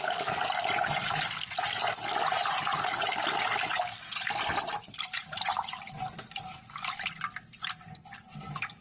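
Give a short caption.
Tap water running into a pot of rice while a hand swishes the grains to wash them.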